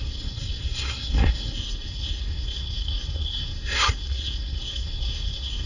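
Steady insect-like chirping, high-pitched and pulsing a few times a second, with a single soft thump about a second in and a short rattle about three and a half seconds in.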